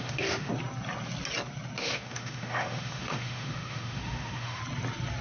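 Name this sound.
stirring pan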